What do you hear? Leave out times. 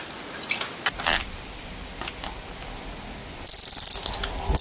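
Silver First World War trench watch being wound at the crown.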